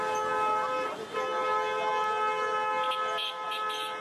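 A vehicle horn sounding a long, steady held note, broken off briefly about a second in and then held again.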